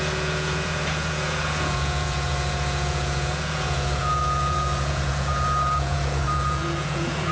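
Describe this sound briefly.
Caterpillar 252B skid steer loader's diesel engine running steadily while it manoeuvres, with its reverse alarm beeping in three spells.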